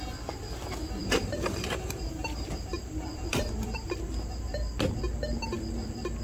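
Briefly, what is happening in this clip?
Pickaxe blows into dug earth: a lighter strike.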